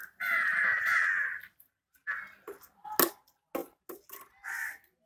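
Crows cawing: one long, harsh caw about half a second in, then several shorter calls. A sharp click a little after the middle is the loudest moment.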